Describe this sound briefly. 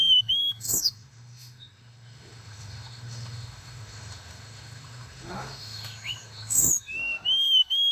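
Hill blue flycatcher singing a short phrase: a quick rising whistle that ends in sharp, very high notes.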